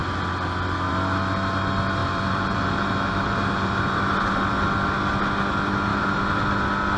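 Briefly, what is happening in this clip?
A 20 HP Mercury four-stroke outboard runs at steady throttle, driving a 14-foot jon boat along, with a rushing hiss beneath the engine note.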